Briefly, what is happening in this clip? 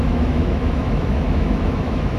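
Shinano Railway 115-series electric train (KuMoHa 115-1067), heard through an open window: a steady low rumble.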